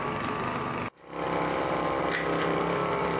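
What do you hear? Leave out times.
Petrol brush cutter's small engine running steadily.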